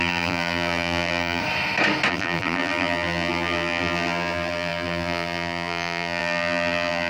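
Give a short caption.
Menzi Muck walking excavator's diesel engine running steadily with a hydraulic hum as it works its legs and boom.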